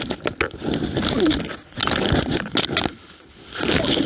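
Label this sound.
camera handling noise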